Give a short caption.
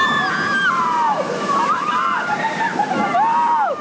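Water sloshing and rushing around a log-flume boat, with long, wavering, high-pitched voices held over it that glide up and down.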